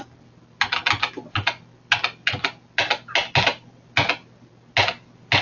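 Computer keyboard keys tapped in short, uneven runs of sharp clicks, a key or two at a time.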